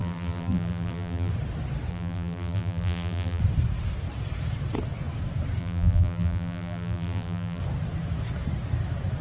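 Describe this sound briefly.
Steady high-pitched insect drone.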